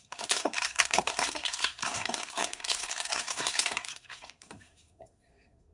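Clear plastic wrap and a black plastic bag crinkling as a pack of raw chicken gizzards is unwrapped by hand, dying away to a few small crackles about four and a half seconds in.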